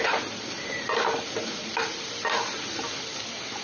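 Wooden spatula stirring fried potato cubes in a non-stick kadhai, knocking against the pan four times over a faint sizzle of oil.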